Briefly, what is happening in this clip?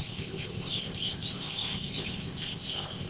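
Many caged small parrots, budgerigars and lovebirds, chirping and chattering at once in a dense, unbroken chorus of short high chirps.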